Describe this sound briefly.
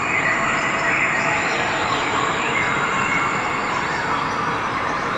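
Steady outdoor field ambience: an even hiss with faint scattered chirps.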